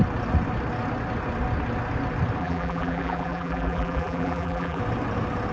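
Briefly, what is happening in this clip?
Diesel engine of a truck-mounted drilling rig running steadily, with a steady whine over it, as the rig's hydraulics lower the mast.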